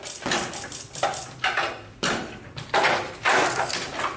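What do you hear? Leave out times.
Wing Chun wooden dummy (muk yan jong) being struck: forearms and hands hitting its wooden arms and trunk in an irregular run of sharp knocks and clacks, several close together.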